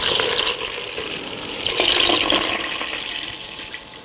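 Milk poured from a jug into a saucepan of dry semolina and sugar, a faint liquid pouring sound that comes in two short stretches, near the start and about two seconds in.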